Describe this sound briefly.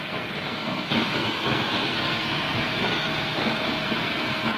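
Shallow river rushing over a rocky bed: a steady, unbroken rush of water noise.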